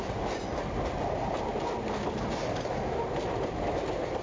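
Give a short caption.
Empty freight wagons (mineral hopper cars and boxcars) rolling past at very close range: a steady rumble of steel wheels with clickety-clack over the rail joints and a few brief wheel squeals.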